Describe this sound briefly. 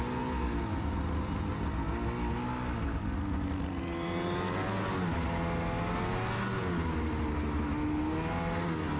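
Snowmobile engine running under varying throttle, its pitch rising and falling again and again.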